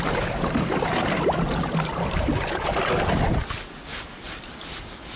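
Water splashing and wind noise on the microphone as a smallmouth bass is released over the side of a boat. About three and a half seconds in, the sound drops suddenly to quieter wind and water noise.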